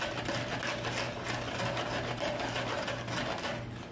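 A spoon stirring and scraping around the inside of a foam cup of slime mixture, glue with sodium tetraborate, in a quick run of short rubbing strokes. The mixture is starting to thicken. A faint steady low hum lies underneath.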